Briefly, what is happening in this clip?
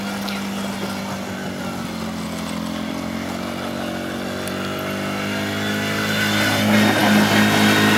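Engine of a 50cc Polaris Outlaw youth ATV, governed to about 15–17 mph, running at a steady pitch as it rides.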